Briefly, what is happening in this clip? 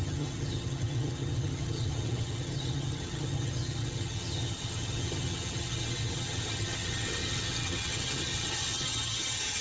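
A passenger train's coaches rolling slowly past the platform: a steady low rumble of wheels on rails.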